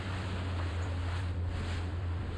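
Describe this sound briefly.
A Blue Wave 2800 Makaira center-console running fast through rough seas: wind buffeting the microphone over rushing water and hull spray, with the steady low drone of its twin 300 hp outboards underneath.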